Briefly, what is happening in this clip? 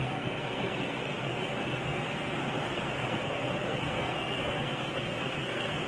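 Steady rush of airflow heard by a small camera riding on a radio-controlled model aircraft in flight.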